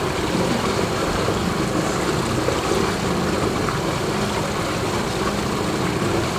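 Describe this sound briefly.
Steady rushing background noise with a faint low hum underneath, unchanging throughout.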